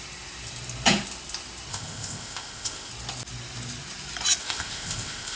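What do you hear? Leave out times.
Kitchen knife cutting boiled salted duck eggs on a wooden chopping board: scraping of the blade through the egg and knocks of the blade on the board, in three spells of activity.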